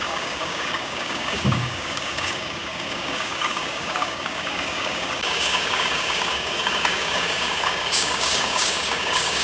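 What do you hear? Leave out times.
Electric buffing machine running steadily while a metal door handle is pressed against its polishing wheel.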